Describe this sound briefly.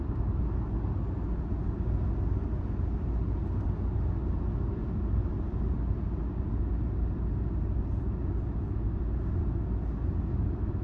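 Steady low rumble of a car driving along the road, tyre and engine noise.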